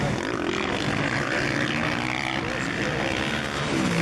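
Engines of several motocross bikes revving and running as they race around the dirt track, their pitches rising and falling.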